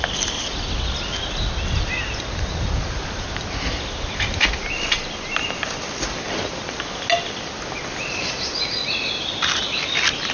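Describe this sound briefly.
Songbirds calling and trilling in scattered short phrases, with small clicks and rustles as cord is handled and tied to wooden stakes.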